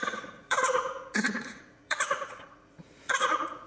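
Baby vocalizing into a microphone held at its mouth: about five short, loud vocal bursts, each sliding down in pitch.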